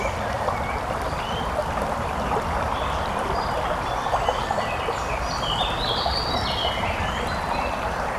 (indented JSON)
{
  "title": "Hinterweidling, Weidlingbach - alluvial forest with small stream and birds",
  "date": "2012-06-08 14:00:00",
  "description": "alluvial forest(softwood) with small stream and forest birds singing. Zoom H1 (XY stereo) in DIY blimp type fluffy windshield.",
  "latitude": "48.27",
  "longitude": "16.27",
  "altitude": "252",
  "timezone": "Europe/Vienna"
}